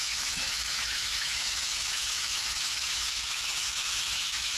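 Floured chicken pieces frying in a shallow layer of hot shortening in a cast iron skillet: a steady, even sizzle.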